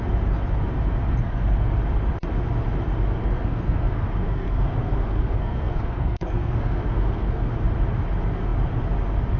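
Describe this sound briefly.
Maruti Suzuki Baleno being driven, heard from inside the cabin: a steady low rumble of engine and road noise.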